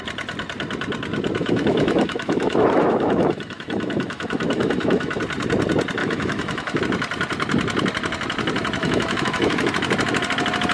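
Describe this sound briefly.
Two-wheel walking tractor's single-cylinder diesel engine chugging steadily under load as it drags a loaded trailer through deep mud, with a few louder surges.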